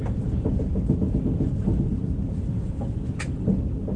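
Passenger train carriage rolling along the track, a steady low rumble heard from inside the car. A short sharp click cuts through about three and a half seconds in.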